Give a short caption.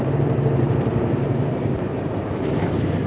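Lorry's diesel engine humming steadily at motorway speed, heard inside the cab with road and tyre noise.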